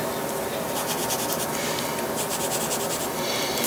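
Pen scribbling on paper, shading in squares of a puzzle grid in two short spells of quick strokes, with a single click near the end.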